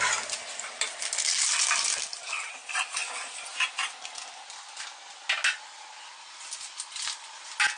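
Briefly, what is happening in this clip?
Rice and yellow turmeric cooking liquid being stirred in a ceramic-coated rice cooker inner pot, the utensil scraping and sloshing.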